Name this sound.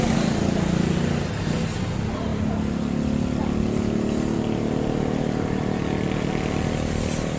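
motorcycle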